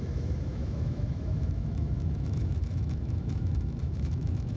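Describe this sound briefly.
Boeing 747-8's four GEnx engines heard from inside the cabin beside a window, spooling up for takeoff.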